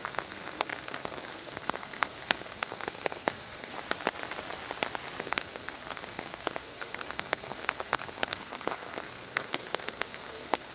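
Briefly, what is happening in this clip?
Steady rain falling on rocks and wet ground, with many individual drops ticking close by.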